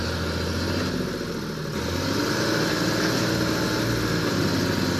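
Farm tractor's diesel engine running steadily at a low, even speed, its note shifting slightly about two seconds in.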